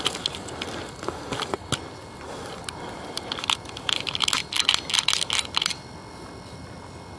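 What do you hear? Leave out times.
Scattered crinkling and crackling of handling over dry pine needles.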